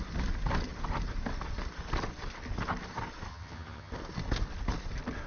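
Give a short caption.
Mountain bike riding over rocky trail: tyres rolling on dirt and stone and the bike rattling, with many sharp irregular knocks over a steady low rumble.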